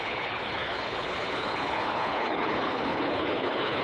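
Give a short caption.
Boeing 767's twin turbofan engines at taxi power.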